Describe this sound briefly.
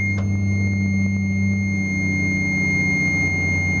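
Cat 345D excavator's diesel engine running steadily, heard from inside the cab.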